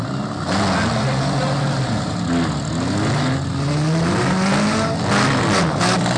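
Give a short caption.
Several four-cylinder compact cars' engines revving hard at once, their pitches rising and falling over one another as they spin and ram in the derby arena.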